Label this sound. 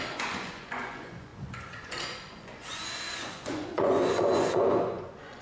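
power drill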